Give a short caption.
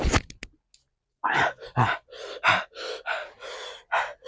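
People coughing and gasping for air from the burn of extremely spicy noodles.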